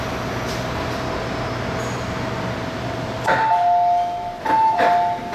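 Steady hum of an MTR M-Train's onboard equipment in a stopped car. About three seconds in, it gives way to a two-tone door chime, a high note followed by a longer lower note, repeated twice: the warning that the doors are about to close.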